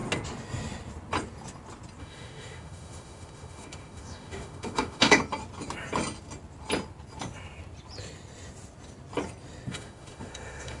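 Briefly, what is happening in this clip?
Metal clicks and clinks from working a bottle jack in a homemade ball joint press frame.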